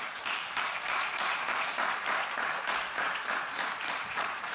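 Audience applauding: many hands clapping together, starting at once and beginning to die down near the end.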